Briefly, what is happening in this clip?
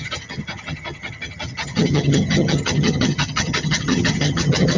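Small engine of an outrigger fishing boat running steadily with an even, rapid putter.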